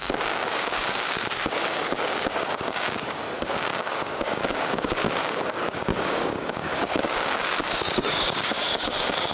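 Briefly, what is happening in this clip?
Fireworks going off.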